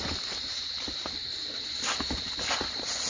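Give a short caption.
Steady, high-pitched insect chorus outdoors, with scattered light clicks and knocks over it.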